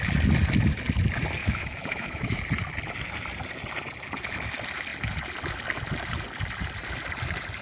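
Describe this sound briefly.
Steady hiss of running water.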